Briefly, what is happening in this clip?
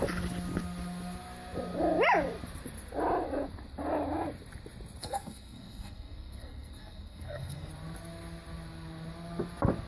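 Beagle puppies yelping and whining at play.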